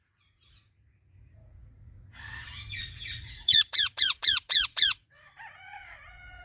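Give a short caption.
Alexandrine parakeets calling: a string of short, shrill squawks, some single and sharp, others in quick runs of rapid repeated notes.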